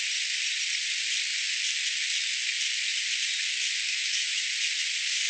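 A steady, even hiss with no deep sound in it, unchanging throughout.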